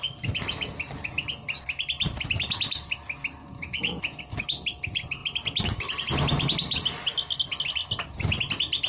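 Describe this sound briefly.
European goldfinch chatter: rapid, dense twittering of short high calls, the 'batbata' contact calls goldfinches give to call to one another in the wild.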